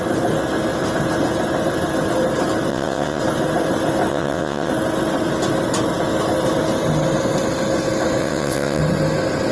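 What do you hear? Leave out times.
ROPA Maus 4 sugar beet cleaner-loader running steadily while loading beet, its engine and conveyors giving a constant drone with a steady whine.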